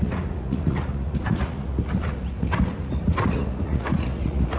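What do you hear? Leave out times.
A horse cantering on sand arena footing, its hoofbeats coming in a steady three-beat rhythm.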